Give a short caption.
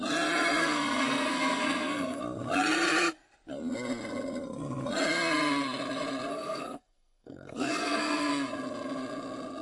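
Wild boar calls.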